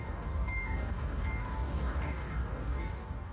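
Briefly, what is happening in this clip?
Freight train rolling past on the rails: a steady, loud rumble of the cars.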